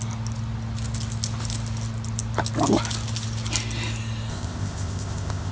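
Dog's collar tags jingling in quick little clicks as the dog spins and darts about, with a short pitched cry about halfway through. A steady low hum runs underneath.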